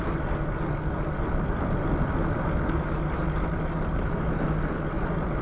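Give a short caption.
Electric bike cruising along a street: the motor's thin whine drifts slowly up and down with speed over a steady rush of tyre and wind noise.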